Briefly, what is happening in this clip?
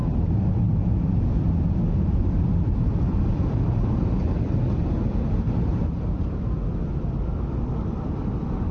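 Hong Kong Peak Tram sixth-generation funicular tramcar rolling past on its rails.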